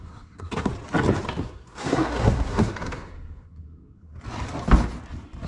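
Empty cardboard parts box being handled, its flaps folded and flexed, rustling and scraping in three bouts with a short pause in the middle.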